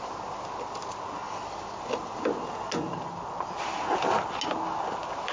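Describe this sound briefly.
Irregular metallic clicks and clinks of a spanner working on the battery cable nuts and bolts, over a faint steady hum.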